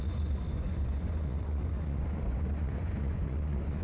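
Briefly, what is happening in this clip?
Astra Imperio Metropolitan tram running along the track.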